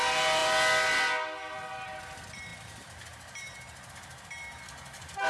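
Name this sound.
train horn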